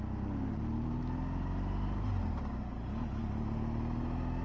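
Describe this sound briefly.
BMW R1200GS Adventure's boxer-twin engine accelerating through the gears.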